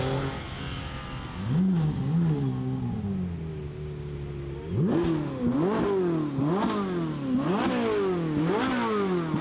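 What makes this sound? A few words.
car exhaust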